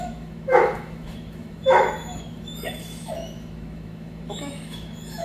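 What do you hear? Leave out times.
Puppy yipping.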